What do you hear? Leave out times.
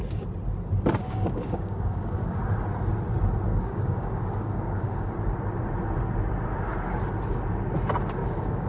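Car cabin noise while driving: a steady low rumble of engine and tyres on the road. A few sharp clicks cut through it.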